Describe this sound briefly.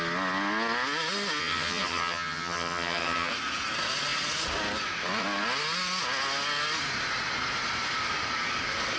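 Motocross bike's engine revving hard and shifting up through the gears, the pitch climbing in repeated sweeps that drop at each shift and climb again, over a steady rushing hiss.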